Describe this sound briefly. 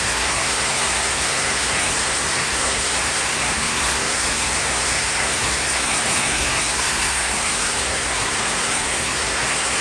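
Heavy rain pouring down steadily onto leaves and a wet concrete rooftop, a constant even hiss.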